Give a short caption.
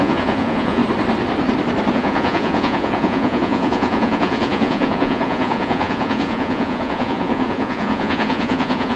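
Narrow-gauge steam locomotive working a train.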